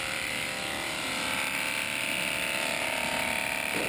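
Electric hair clipper running steadily while clipping a dog's fur, its buzz growing a little louder about one and a half seconds in.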